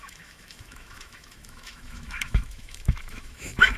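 Underwater sound picked up by a diver's camera: fine crackling clicks throughout, with several low thumps from about halfway in.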